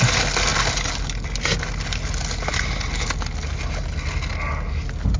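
Foil sandwich wrapper crinkling in the hands, then biting and chewing into a crispy fried chicken sandwich. A steady low hum from the car cabin runs underneath.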